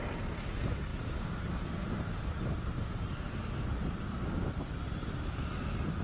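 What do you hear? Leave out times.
Steady engine and wind noise of a motorcycle riding through dense city traffic.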